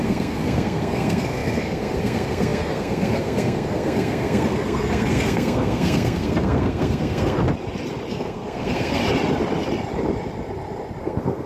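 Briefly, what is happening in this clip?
Kanyakumari–Howrah Superfast Express, a long-distance passenger train, running through a station at speed: a continuous loud rush of wheels on rail as the coaches pass.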